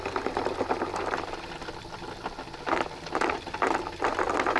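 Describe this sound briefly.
A jet of water spraying and splattering onto a catamaran's foredeck trampoline netting, with a steady low hum underneath.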